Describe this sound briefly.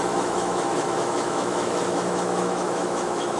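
Front-loading washing machine running mid-cycle: a steady mechanical hum made of several held tones, with no clear change.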